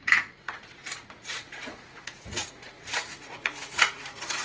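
Handling noise from a plastic blender jar and a milk carton being moved and set down on a counter: a sharp knock at the start, then scattered irregular taps, clicks and rubs.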